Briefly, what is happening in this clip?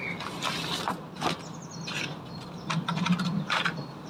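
Bee smoker's bellows being pumped: several short puffs of air.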